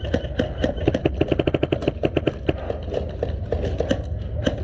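Airsoft guns firing in quick full-auto bursts, each shot a sharp crack. There is one fast, even burst in the middle, with scattered shots before and after it.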